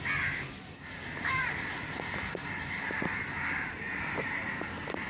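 Crows cawing repeatedly in the background, with a few sharp clicks.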